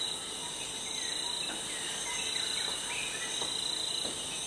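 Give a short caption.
Tropical forest ambience.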